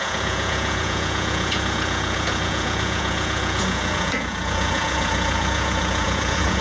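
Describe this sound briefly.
Terex 970B backhoe's Perkins four-cylinder diesel engine idling steadily, with a few short sharp clanks here and there.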